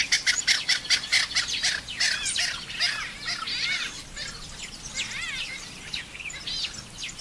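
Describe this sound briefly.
Wild birds chirping and calling throughout.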